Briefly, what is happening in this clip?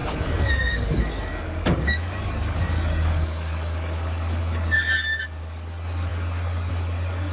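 Heavy earthmoving machinery, a bulldozer and dump truck, with diesel engines running steadily and a high continuous squeal over the low drone.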